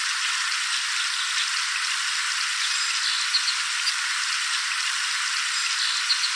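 Steady background hiss, with a few faint short ticks past the middle. No kingfisher rattle is heard.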